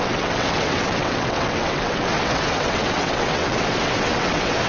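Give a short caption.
Loud, steady rush of wind and road noise on the microphone of a camera on a Honda Deauville NT650V motorcycle cruising at road speed.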